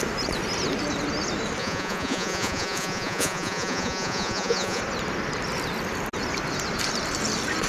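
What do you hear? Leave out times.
Shallow forest stream trickling over stones and pebbles, a steady water sound with a few sharp clicks.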